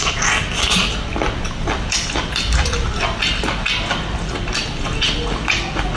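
Close-miked mouth sounds of chewing a braised octopus tentacle: wet lip smacks and sticky clicks, irregular, one or two a second.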